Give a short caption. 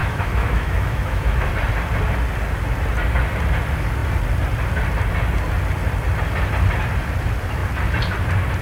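Freight train of open-top coal cars rolling past: a steady rumble of steel wheels on the rails.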